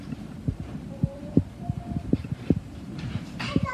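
A girl's voice playing very faintly through laptop speakers, mostly lost under scattered soft low thumps; the playback volume is too low.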